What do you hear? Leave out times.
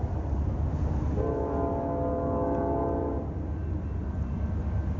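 Norfolk Southern diesel freight locomotive sounding its air horn, a chord of several notes, for a grade crossing as it approaches.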